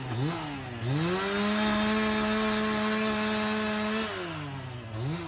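Two-stroke chainsaw revved twice in quick blips. It then climbs to full throttle, holds a steady high pitch for about three seconds, and drops back to idle, with one more short blip near the end.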